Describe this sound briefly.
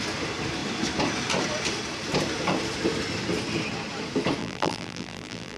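Passenger carriages rolling past at close range, their wheels clacking over rail joints in quick, uneven pairs of knocks.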